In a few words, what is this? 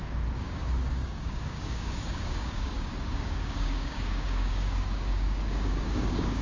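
siren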